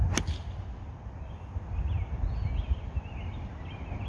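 Iron club striking a golf ball cleanly: one sharp click about half a second in. Birds chirp faintly after it over a low steady rumble.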